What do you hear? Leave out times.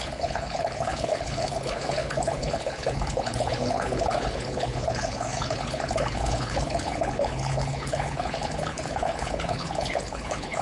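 Water trickling and splashing steadily into a garden koi pond, over a low steady hum.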